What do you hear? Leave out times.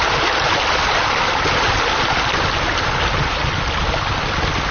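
Steady rush of splashing, falling water, like a fountain or wall spouts pouring into a pool.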